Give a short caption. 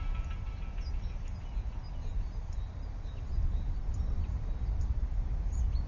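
Outdoor street ambience: a steady low rumble of background noise with faint, scattered high bird chirps.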